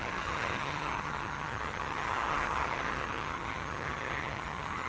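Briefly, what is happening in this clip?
Street traffic: cars passing on the road, the noise of each swelling and fading several times.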